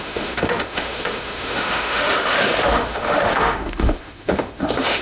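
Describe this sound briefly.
Cardboard box being opened and a molded plastic tray slid out and set down: rubbing and scraping of cardboard and plastic.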